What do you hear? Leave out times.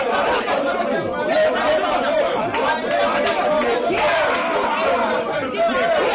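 A man and a woman praying aloud at the same time, their loud voices overlapping without a pause.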